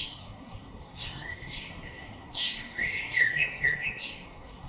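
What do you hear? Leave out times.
Small birds chirping and twittering faintly.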